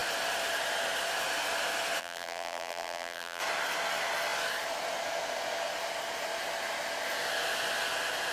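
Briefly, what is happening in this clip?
Handheld hair dryer blowing steadily, its tone sweeping and swelling as it is moved about.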